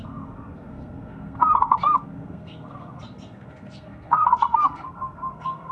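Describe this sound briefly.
Zebra dove (perkutut) cooing over and over.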